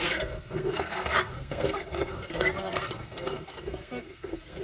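A utensil stirring and scraping around a pan of meat juices, in irregular strokes.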